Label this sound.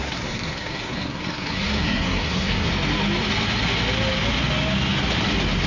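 bus engine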